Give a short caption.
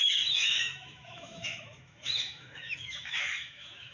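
Rose-ringed parakeets (Indian ringnecks) squawking.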